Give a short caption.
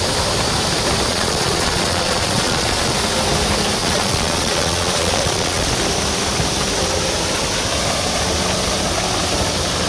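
Garden fountain water spraying and falling into its pool: a steady, even hiss of splashing water.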